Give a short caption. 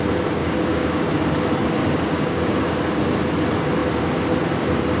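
A steady mechanical hum from a machine running in the shop, even and unbroken, with no separate knocks or starts.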